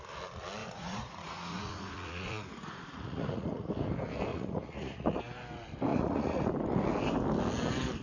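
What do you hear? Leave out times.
Gas-powered radio-controlled 3D aerobatic airplane's engine and propeller, its pitch rising and falling as the throttle changes and the plane maneuvers.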